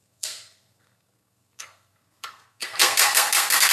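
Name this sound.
impact driver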